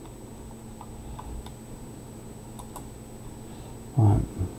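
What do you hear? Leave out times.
A few scattered clicks of a computer keyboard and mouse.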